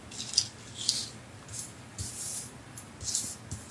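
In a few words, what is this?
paper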